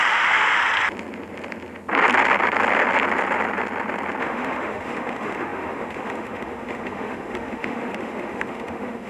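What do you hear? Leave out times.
Steady heavy rain, a dense hiss with fine crackle.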